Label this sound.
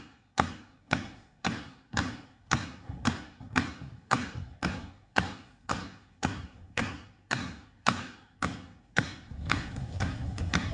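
ticking beat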